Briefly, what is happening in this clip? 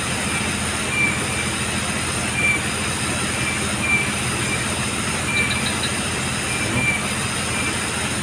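Steady insect chorus: several high shrill tones running on.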